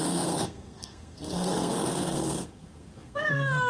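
A cat hissing twice, each hiss about a second long. Then, near the end, a drawn-out meow that slides slightly down in pitch.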